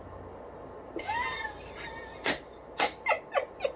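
Woman laughing, stifled behind her hand: a short high squeal that rises and falls about a second in, then two sharp cracks half a second apart, then a run of quick fading laugh bursts.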